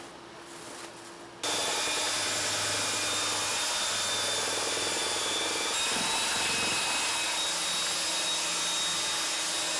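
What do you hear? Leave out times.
Handheld electric paddle mixer churning a large pot of thick starch batter for ba wan skins.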